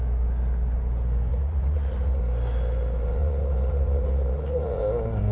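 Steady low background rumble, with a voice starting to come in near the end.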